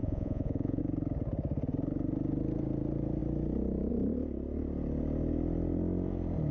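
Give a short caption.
Beta 390 RR-S dual-sport motorcycle's single-cylinder four-stroke engine running steadily under way, its pitch stepping and gliding up and down several times with throttle and gear changes.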